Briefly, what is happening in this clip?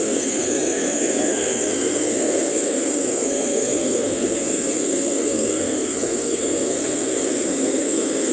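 Mountain waterfall cascading over rocks: a steady, unbroken rush of water with a constant high hiss above it.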